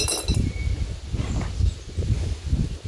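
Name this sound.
screws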